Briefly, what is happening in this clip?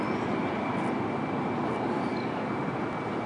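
Jet airliner's engines running at high power on the runway for takeoff.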